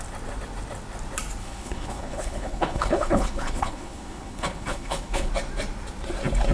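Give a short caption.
Pegwood and cotton swab rubbing and scraping over brass watch-movement plates, with nitrile gloves rustling and small clicks and taps as the parts are handled on a paper towel.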